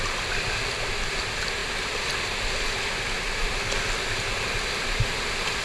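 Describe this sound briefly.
Whitewater rapid rushing: a steady hiss of river water pouring through boulders.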